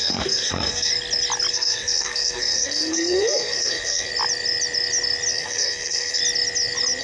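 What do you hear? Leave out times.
Night chorus of frogs and insects: a rapid pulsing trill high up and steady ringing tones.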